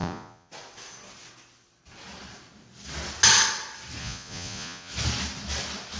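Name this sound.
paint roller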